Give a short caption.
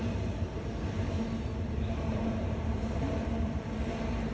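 CSX double-stack container freight train passing at speed: a loud, steady rumble of steel wheels on the rails.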